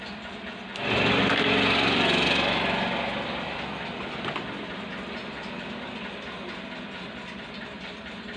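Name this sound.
engine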